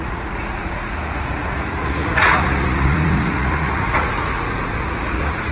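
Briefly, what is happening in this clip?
Steady low rumble of vehicle engines.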